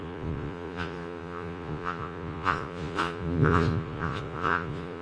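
Light, irregular clicks and taps as the parts of a children's tricycle are handled during assembly. A short voice sound comes a little past halfway.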